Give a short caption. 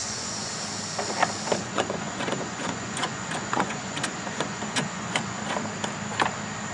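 Scattered sharp metallic clicks and taps of hand tools and a nut driver on a snowblower's bolts and brackets as they are unbolted.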